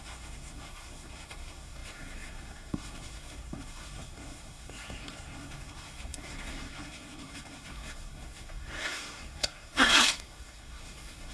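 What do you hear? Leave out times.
Pastel pencil scratching lightly across textured pastel paper in short, soft strokes, with the pencil point laid flat to the paper.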